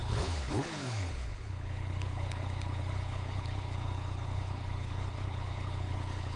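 2019 Yamaha MT-09's inline-three engine given a couple of quick throttle blips within the first second and a half, then idling steadily.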